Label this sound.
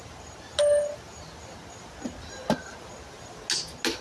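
clicks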